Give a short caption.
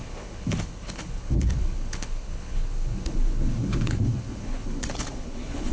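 Computer keyboard typing: irregular, scattered key clicks, with a few low muffled sounds in between.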